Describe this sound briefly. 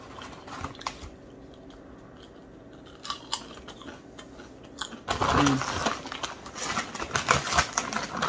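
Potato chips crunching as they are chewed, a few small crisp clicks.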